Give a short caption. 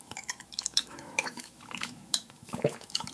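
Spoon scooping taro milk tea and chewy tapioca pearls out of a glass bowl: a steady run of small clinks and scrapes against the glass, with liquid stirring and dripping, and close-miked eating of the spoonfuls.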